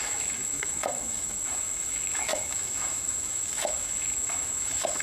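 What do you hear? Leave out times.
Cleaver chopping spring onions on a wooden cutting board.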